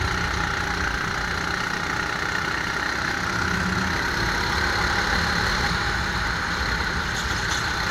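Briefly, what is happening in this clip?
Rental go-kart's small engine running steadily as the kart laps the track, heard close up from on board.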